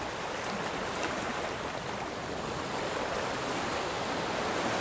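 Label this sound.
ocean waves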